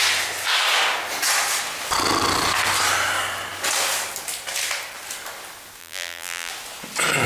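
Several soft, breathy rushes of noise close to the microphone, a few in the first half and fainter later, over a faint steady low hum.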